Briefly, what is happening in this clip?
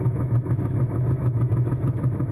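Diesel engine of a Talus lifeboat launch tractor running steadily, heard close up from on the tractor, with a strong low hum and a rough mechanical rattle over it.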